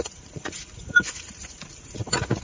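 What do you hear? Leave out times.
Light handling noise: a few brief, scattered clicks and rustles of hands working shredded wood fiber into a small glass flask, faint, with near quiet in between.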